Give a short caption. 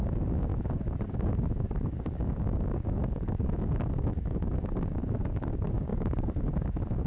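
Car driving along a street, heard from inside the cabin through a windscreen-mounted dashcam's microphone: a loud, even rumble of road and wind noise with no distinct events.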